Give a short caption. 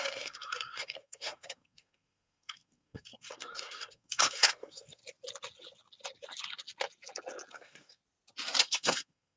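Paper roses rustling and crunching as hands handle and press them into place, in short irregular bursts with brief pauses.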